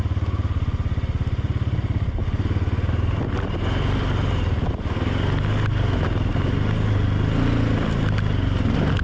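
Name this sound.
ATV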